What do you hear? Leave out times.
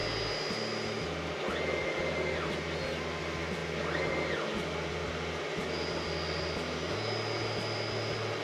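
Optical lens edging machine running, cutting a 1.74 high-index plastic lens with a steady motor-and-grinding noise.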